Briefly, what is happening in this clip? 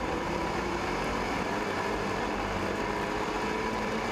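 In-car sound of a dirt-track race car's engine easing off under caution.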